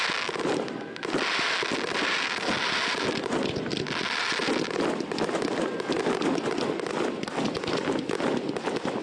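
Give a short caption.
Aerial fireworks bursting and crackling in a dense barrage.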